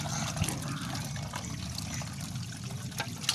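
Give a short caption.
Peanuts in their shells being washed by hand in a metal pot of water, with water sloshing and pouring and the shells rattling against the metal as they are tipped into a colander.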